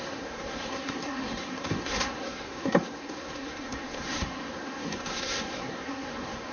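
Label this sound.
knife cutting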